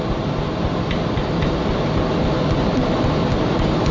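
Steady shop background noise with a few faint, widely spaced clicks from a ratchet slowly turning the engine's crankshaft by hand to find top dead center.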